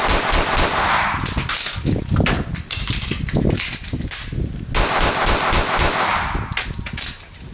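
Caracal 9x19 pistol fired in quick strings of shots, with a pause of about a second partway through before the shots resume.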